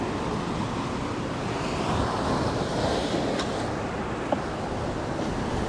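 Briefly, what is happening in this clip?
Sea surf breaking and washing over a rocky shoreline, a continuous rush that swells and ebbs with each wave, with wind buffeting the microphone.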